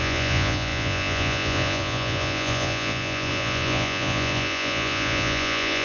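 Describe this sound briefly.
Electric mixer running steadily, whisking whipping cream in a bowl.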